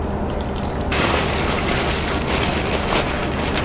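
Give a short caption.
Marinade poured from a cup into a plastic bag of raw chicken pieces, a steady liquid hiss with the bag crinkling.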